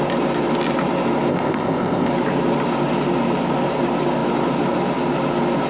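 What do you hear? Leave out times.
A few light plastic clicks as a LEGO puzzle box is handled and poked with a pin.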